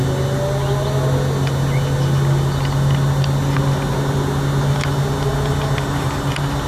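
A steady low motor hum with a few overtones above it, and a few faint short ticks about four and a half and six and a half seconds in.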